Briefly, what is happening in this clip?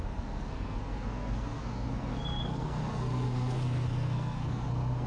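Road traffic.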